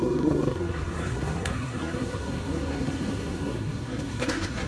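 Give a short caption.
Steady street traffic rumble from passing vehicles.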